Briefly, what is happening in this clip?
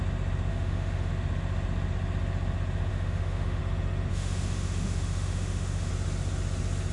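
Hitachi EX3600 mining excavator's Cummins QSK60 diesel engine running steadily with a low hum.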